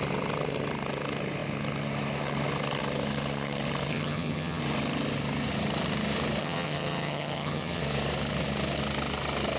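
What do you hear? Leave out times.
Helicopter rotor and turbine engines running steadily as it hovers low, sets down on a grass field and stays on the ground with rotor turning.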